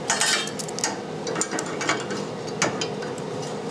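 Vise-Grip locking C-clamps being fitted and snapped shut on steel square tubing and angle: a quick cluster of metal clicks and rattles about half a second in, then several separate clicks.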